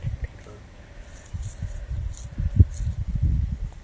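Wind buffeting the microphone outdoors: an uneven low rumble that swells in gusts, strongest in the second half.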